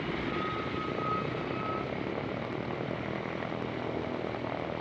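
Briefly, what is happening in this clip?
The four Wright R-1820 Cyclone radial engines of a B-17G Flying Fortress run steadily as the bomber taxis.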